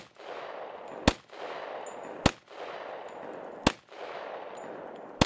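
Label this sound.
pistol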